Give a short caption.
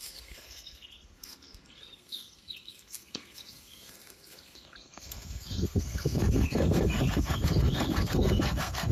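Rubbing and rustling of shelter material being handled, with scattered knocks and short bird chirps.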